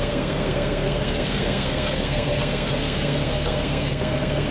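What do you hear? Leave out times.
Steady hum of a commercial wok stove's gas burner and blower, with egg frying in hot oil in a wok and a spatula stirring.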